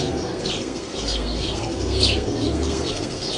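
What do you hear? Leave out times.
House sparrows chirping.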